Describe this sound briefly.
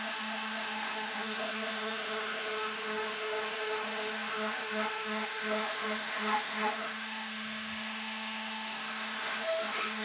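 Small electric palm sander running steadily, sanding fiberglass filler on a metal caravan side panel, with a motor hum under the rasp of the sandpaper that grows louder now and then.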